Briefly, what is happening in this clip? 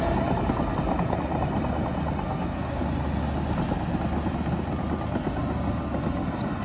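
Shantui DH17 crawler bulldozer's diesel engine running steadily while the dozer pushes dirt.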